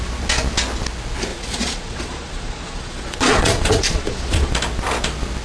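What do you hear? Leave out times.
A series of sharp knocks and clattering bangs with short pauses between them.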